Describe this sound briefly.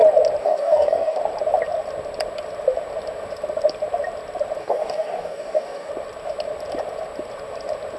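Muffled underwater noise picked up by a camera in a waterproof housing while snorkeling: a steady, rushing hum of moving water.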